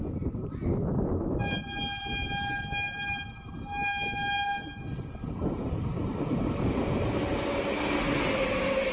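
WAP-7 electric locomotive sounding its horn in two blasts, a long one then a shorter one, as the express approaches. The rumble and rush of the train then rise steadily as the locomotive and coaches run past.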